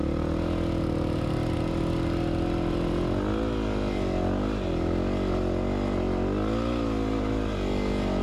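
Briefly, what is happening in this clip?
Yamaha WR250R's single-cylinder engine running under load in soft sand.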